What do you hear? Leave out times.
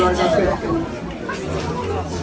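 Several people talking at once in a crowded room, with no other sound standing out.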